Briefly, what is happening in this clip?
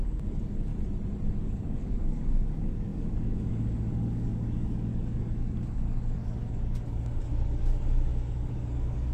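Camper van driving, heard from inside the cab: steady engine and road rumble.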